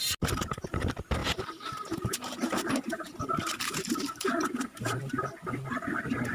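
A phone camera being handled and set down on a concrete floor: scattered knocks, rubs and light taps.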